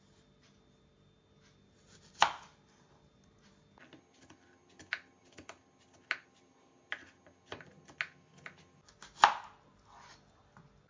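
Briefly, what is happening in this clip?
Kitchen knife slicing a crisp Asian pear on a cutting board: sharp knocks as the blade meets the board.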